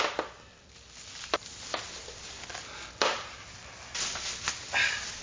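A large cardboard TV box in plastic wrap being heaved and shifted by hand: several sharp, irregularly spaced knocks and bumps as it is moved, with crinkling of the plastic wrap between them.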